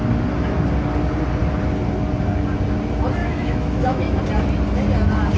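MTR M-train electric multiple unit running, heard from inside the car: a steady low rumble of wheels on rail with a constant motor hum, and a few faint, brief high wheel-squeal tones in the second half.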